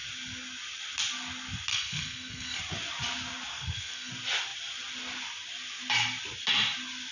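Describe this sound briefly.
Metal clinks and knocks of timing gears and a gear shaft being handled and fitted onto the front plate of a Mitsubishi Canter 4D34T diesel engine.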